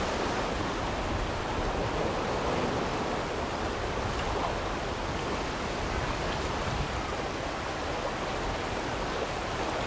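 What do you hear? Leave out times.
Whitewater rapids rushing and churning around a raft in a steady, unbroken wash of water noise.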